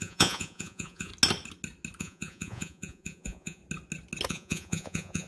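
A metal fork beating eggs in a glass bowl: a quick, even run of clinking taps of the fork against the glass, several a second.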